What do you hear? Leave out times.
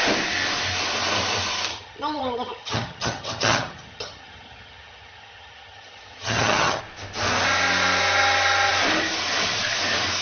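DeWalt 20V Max cordless drill with a 3/16-inch bit drilling pilot holes for non-self-tapping metal screws.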